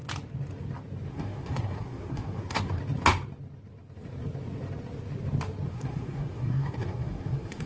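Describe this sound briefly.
Cleaver chopping raw crab into pieces on a wooden cutting board.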